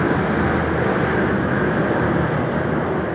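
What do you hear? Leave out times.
Drone of military aircraft flying over during a flypast, a steady rumbling noise that slowly fades.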